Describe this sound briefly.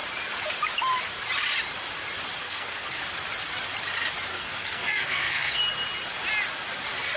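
Bird chorus in a jungle soundscape: scattered chirps and short whistles over a steady hiss.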